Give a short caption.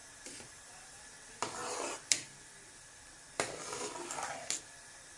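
A spoon stirring a thick cucumber and tamarind mixture in a cooking pot: separate scraping strokes, with a few sharp knocks of the spoon against the pot.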